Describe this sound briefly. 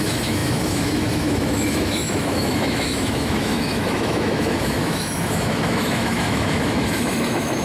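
Double-stack intermodal well cars rolling past at speed: a steady, loud rumble of steel wheels on rail, with faint high-pitched wheel squeal coming and going.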